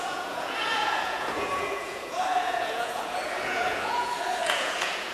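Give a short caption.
Kickboxing strikes landing: gloved punches and kicks make a string of sharp slaps and thuds at irregular moments, over voices shouting, with the echo of a large hall.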